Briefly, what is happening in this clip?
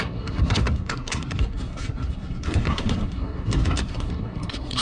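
Sailboat rigging hardware being handled: many small irregular metal clicks, clinks and rattles as the mast, its hinged step and the fittings are worked by hand.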